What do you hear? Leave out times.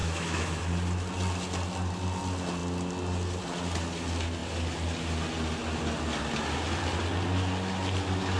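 Ego Z6 battery-powered zero-turn mower's electric blade motors running steadily while cutting through thick, tall wet grass and brush: a low hum under a broad whirring hiss.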